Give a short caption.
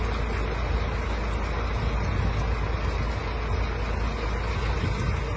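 Steady low rumble of a truck engine idling close by, with a thin stream of water from a hose splashing into a puddle.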